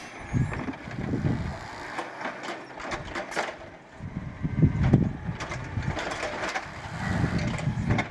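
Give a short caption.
Peterbilt 320 side-loader garbage truck's diesel engine running and surging as the truck pulls up to the curb.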